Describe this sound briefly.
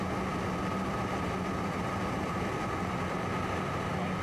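Steady cabin noise of a Learjet 55 in flight on landing approach. Its rear-mounted Garrett TFE731 turbofans and the airflow give an unchanging drone, with a high whine and a low hum.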